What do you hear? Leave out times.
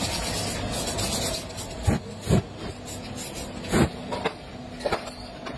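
Aerosol spray-paint can hissing in short bursts.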